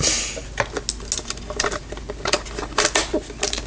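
A small pink toy suitcase being handled: a soft rustle near the start, scattered light taps and clicks, and a pair of sharp clicks about three seconds in as its metal clasp is snapped shut.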